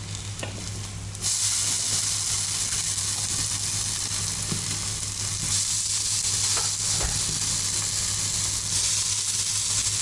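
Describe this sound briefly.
Oat fritters frying in a dry pancake pan with no oil.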